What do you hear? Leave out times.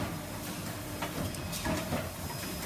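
Aluminium hot-forging machine and its parts conveyor running: a loud, continuous mechanical hum and hiss, broken by frequent irregular sharp metallic clanks and clatter of forged parts.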